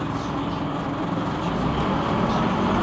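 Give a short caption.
Scania NewOmnicity city bus heard from inside the passenger cabin: a steady run of engine and road noise.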